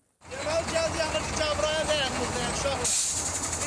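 Outdoor phone-video sound that cuts in about half a second in: wind rumbling on the phone's microphone under a man's voice.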